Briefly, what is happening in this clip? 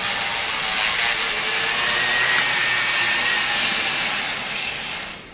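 Motor and wheels of an N-gauge model electric train running on its track, giving a steady whirring whine. It grows loudest as the train nears.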